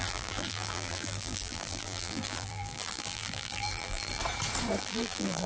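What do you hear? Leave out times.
Footsteps and small stones shifting on rocky ground, heard as scattered soft clicks and taps, with faint voices.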